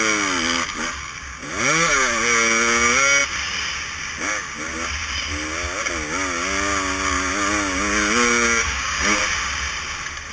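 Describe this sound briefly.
Dirt bike engine ridden hard round a motocross track, heard close up from on board: the revs climb and drop again and again as the rider works the throttle and gears, with brief lulls when the throttle is shut. Wind rush on the microphone underneath.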